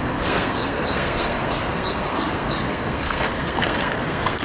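A small mountain stream rushing steadily. Over it a bird repeats a short, high, falling note about three times a second, stopping about three seconds in, followed by a few light clicks.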